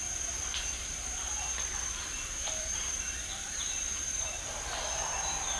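Jungle ambience: a steady high-pitched insect drone with scattered short bird chirps and calls over it.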